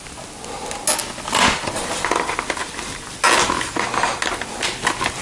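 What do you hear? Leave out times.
Small clicks, taps and rustles of hands fitting a part on a motorcycle's front fork.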